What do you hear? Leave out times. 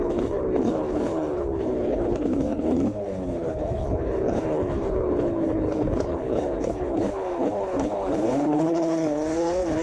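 Honda CR85 two-stroke dirt bike engine heard from on board while riding.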